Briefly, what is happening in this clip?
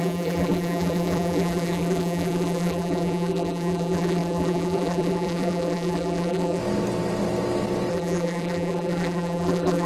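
WEN 4214 benchtop drill press running steadily at about 2,000 RPM, with an even motor hum and whine, while a new drill bit is fed through a scrap of white oak.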